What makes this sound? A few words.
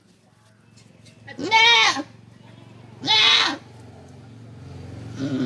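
goat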